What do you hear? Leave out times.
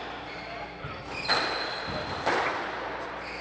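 Squash rally.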